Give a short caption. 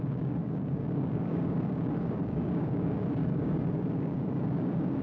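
Propeller-driven fighter aircraft in flight, their piston engines making a steady, unbroken drone.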